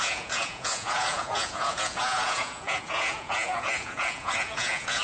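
Flock of flamingos calling: a loud, unbroken run of overlapping goose-like honks, several each second.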